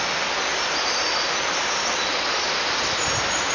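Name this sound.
dipper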